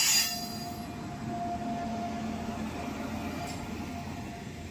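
Indian Railways WAP-7 electric locomotive pulling a passenger train out of the station and passing close by: a steady rumble of wheels on the rails with a constant whine over it. A short burst of hiss comes in the first half-second.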